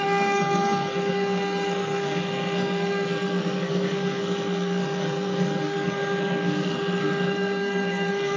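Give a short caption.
Small CNC engraving machine's spindle running at speed while its fine bit carves a relief into a wooden board: a steady whine with a ladder of overtones over a lower rumble, unchanging throughout.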